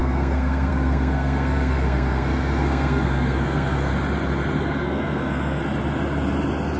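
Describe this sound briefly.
Kubota SVL90-2 compact track loader's four-cylinder Kubota V3800 diesel running steadily as the machine works dirt.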